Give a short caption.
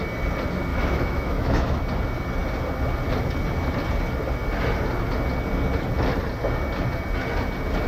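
Heritage train running along a branch line, with a steady low rumble and occasional clicks from the wheels over the track.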